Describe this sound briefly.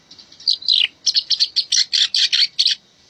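Caged kerak basi alis hitam (a reed warbler) singing continuously: long runs of fast, scratchy chattering phrases with short gaps between them.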